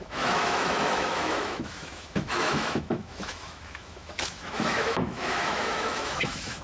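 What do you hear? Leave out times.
Curved laminated wooden skirting board sliding and rubbing across a plywood jig table in several scraping strokes, with a few sharp wood-on-wood knocks as it is set in place.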